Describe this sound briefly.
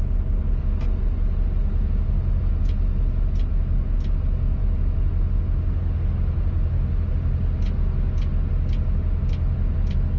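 Tadano 180G-5 rough-terrain crane's diesel engine running steadily, heard from inside the operator's cab during the lift.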